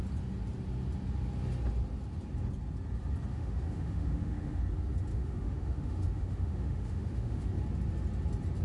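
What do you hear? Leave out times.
VW single-cab pickup being driven: its air-cooled flat-four engine running steadily under way, with road noise.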